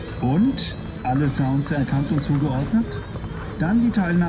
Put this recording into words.
klangrätsel eines motorradgeschäfts - und sound erkannt ? soundmap nrw: topographic field recordings, social ambiences